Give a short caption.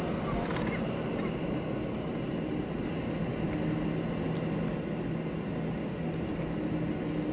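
Airbus A321 jet engines running at low thrust while the airliner taxis, heard inside the passenger cabin as a steady hum with low droning tones that fade in and out.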